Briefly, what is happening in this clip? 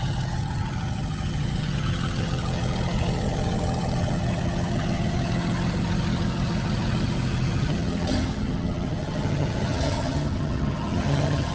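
Turbocharged 6.7-litre Cummins inline-six diesel idling steadily, newly swapped in and running with no exhaust fitted yet.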